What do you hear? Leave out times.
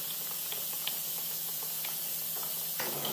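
Foaming chemical cleaning bath fizzing, with many small scattered pops and crackles as the bubbles burst.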